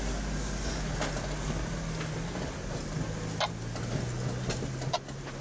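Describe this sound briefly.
A 4x4's engine running at low trail speed on a rough dirt track, heard from inside the cab, with scattered sharp knocks and rattles as it goes over bumps.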